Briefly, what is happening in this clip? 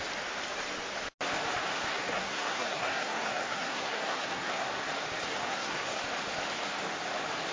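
Steady rushing noise of running water, even throughout.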